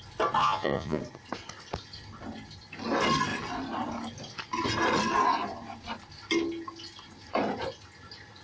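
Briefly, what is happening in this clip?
Water poured from a jug into a metal cooking pot of chicken in oily sauce, splashing, with a few sharp knocks against the pot.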